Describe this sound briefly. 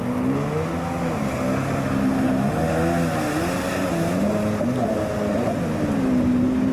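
Stand-up jet ski's two-stroke engine running hard on the water, its pitch rising and falling again and again as the throttle is worked through turns.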